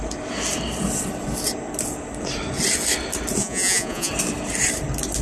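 Rattail cord being drawn through crochet stitches with a tapestry needle: faint rustling, rubbing swishes that come more often in the second half.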